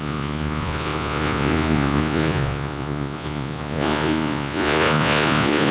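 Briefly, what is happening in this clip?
Dirt bike engines revving hard as riders take a motocross track section, the pitch climbing and dropping with throttle and gear changes.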